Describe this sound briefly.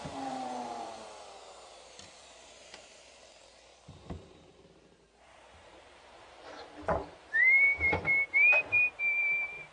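A power tool's motor spinning down.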